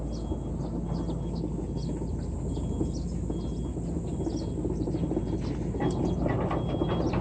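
Steady low rumble of heavy machinery's diesel engine working, with a faint short high chirp repeating about every two-thirds of a second.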